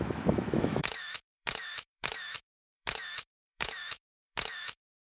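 Wind and surf on the microphone for about a second, then six camera shutter clicks at uneven gaps of about half a second to a second, with dead silence between them.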